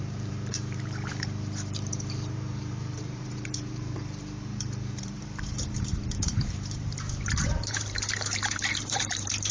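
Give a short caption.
A Lhasa Poo dog pawing and splashing the water in her bowl.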